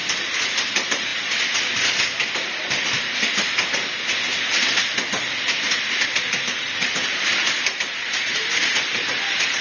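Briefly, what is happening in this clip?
Steam hissing from a heritage steam train.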